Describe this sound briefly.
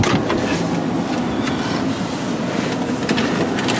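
Steady low hum heard from inside a car in an automatic car-wash bay before the wash cycle starts.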